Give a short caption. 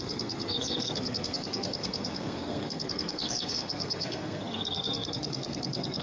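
Field insects chirping in fast, evenly pulsed trains over a steady high buzz.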